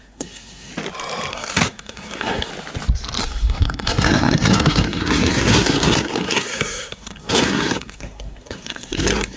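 Plastic bags and food wrappers crinkling and rustling as lunch is unpacked, with a sharp click early on. The handling is busiest through the middle.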